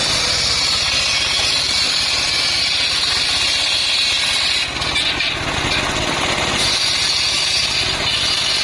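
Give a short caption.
Homemade circular saw bench ripping mahogany planks.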